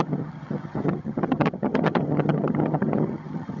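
Gusty wind buffeting a phone's microphone: a loud rumble broken by rapid, irregular thumps.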